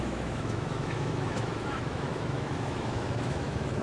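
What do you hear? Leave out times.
Steady engine and road noise of a moving motor vehicle.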